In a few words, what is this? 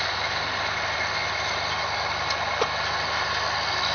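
tractor engine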